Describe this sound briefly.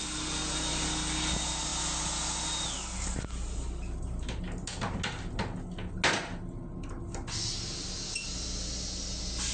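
Steady low hum of the M7 railcar, heard inside its small restroom, with scattered clicks and knocks.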